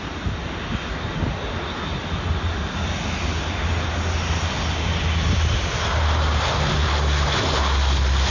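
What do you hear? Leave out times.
Lockheed HC-130H's four Allison T56 turboprop engines droning with a high turbine whine.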